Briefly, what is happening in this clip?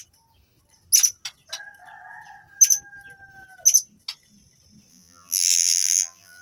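Caged murai air (the 'air mancur' bird) singing.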